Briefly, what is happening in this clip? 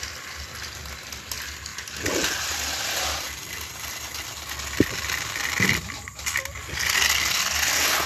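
Battery-powered Thomas & Friends toy engine running along plastic track, its small motor whirring and its wheels rattling and clicking.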